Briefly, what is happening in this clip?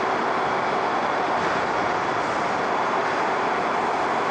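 Meatball production-line machinery running steadily: a spiral cooling conveyor with its motors and wire-mesh belts makes a loud, even mechanical noise with a faint high whine.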